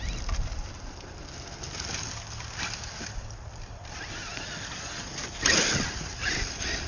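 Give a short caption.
Traxxas X-Maxx electric RC monster truck driving over dirt and grass, its motor and tyres heard against a low, rumbling noise on the microphone.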